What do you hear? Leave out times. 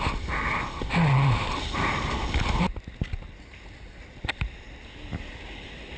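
Ocean shorebreak heard from an action camera in the surf: waves breaking and whitewater rushing and splashing close on the microphone.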